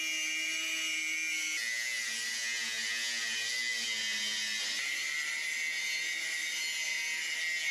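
Angle grinder with a cutting disc slicing through a steel bench frame: a loud, steady high-pitched whine with a hiss of sparks. The pitch drops about one and a half seconds in as the disc bites into the metal.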